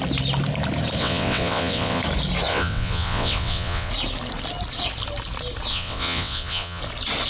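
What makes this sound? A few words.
livestock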